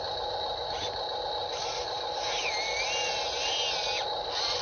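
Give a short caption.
Radio-controlled tracked excavator's electric motors whining steadily as it works, with repeated scraping and clattering of soil as the bucket digs and dumps.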